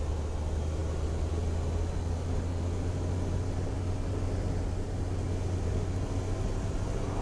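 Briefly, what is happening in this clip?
Motorcycle under way on the open road: its engine runs steadily beneath a heavy rumble of wind on the microphone, and the engine's pitch drifts up and down slowly as the speed changes.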